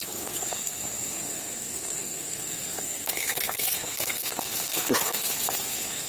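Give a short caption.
Sharp clicks and rattles as a small hampala barb is handled and unhooked from a topwater lure.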